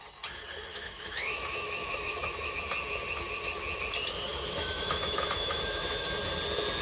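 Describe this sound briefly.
KitchenAid stand mixer switched on and running, beating butter and sugar in its steel bowl.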